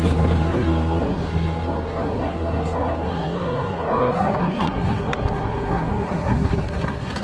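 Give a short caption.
Chairlift ride.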